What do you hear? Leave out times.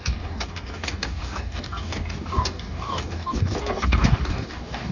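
Puppy and dog claws clicking and scrabbling on wooden deck boards during play.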